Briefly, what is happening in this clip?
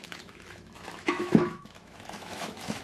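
Plastic wrapping around chair caster wheels crinkling and cardboard box flaps rustling as they are handled and unpacked, with a few sharp knocks.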